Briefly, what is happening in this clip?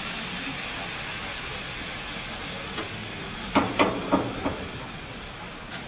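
Refrigerant gas hissing out of a loosened flare nut at an air conditioner outdoor unit's service valve: the gas trapped in the line set after both valves were shut.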